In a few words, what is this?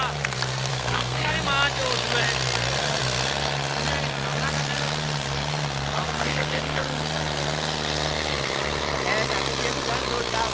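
tractor engine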